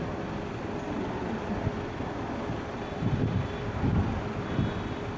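Steady outdoor rumble of road traffic, with a few low thumps from about two and a half seconds in.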